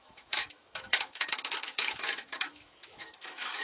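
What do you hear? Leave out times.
A rag rubbing along a steel drain-snake cable as it is wiped clean of oil sludge pulled from radiator cores: a series of short, irregular scraping and rustling strokes, with light metallic ticks from the cable.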